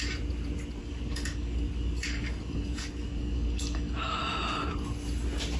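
Slotted spoon sifting through boiled peanuts in hot liquid in a pressure cooker pot: faint scattered clicks of shells and spoon against the pot, with a brief soft wet squish about four and a half seconds in.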